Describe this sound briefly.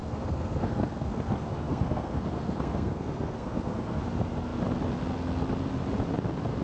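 Wind rushing over the camera microphone at road speed on a BMW R 1200 GS Adventure motorcycle.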